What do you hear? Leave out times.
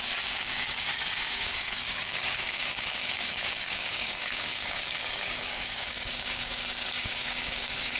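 Raw jackfruit pieces sizzling steadily in hot oil in a kadhai, stirred now and then with a spatula.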